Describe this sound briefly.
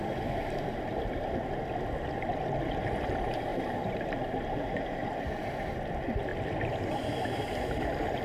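Muffled underwater noise heard through a camera's waterproof housing.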